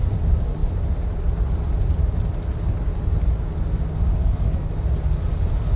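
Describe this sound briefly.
Mercedes-Benz SL roadster driving: a steady low rumble of engine and road noise that starts abruptly.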